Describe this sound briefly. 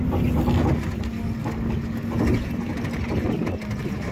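Truck engine running with a steady hum as it rolls slowly over rough ground, with a low rumble underneath.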